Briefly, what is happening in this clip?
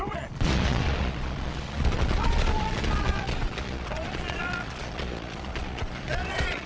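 Battle gunfire from massed Civil War rifle-muskets.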